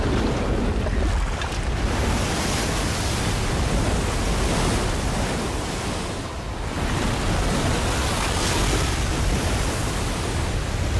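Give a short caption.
Floodwater from a burst wooden dam surging down a rocky gorge: a loud, steady roar of rushing water.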